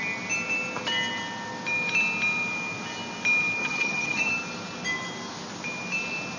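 Metal-tube wind chime with a wooden striker, light tinkling: the striker hits the tubes at irregular moments, roughly every half second to a second, and each clear mid-range tone rings on and overlaps the next.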